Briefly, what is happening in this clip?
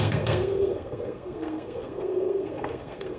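Domestic pigeons cooing repeatedly.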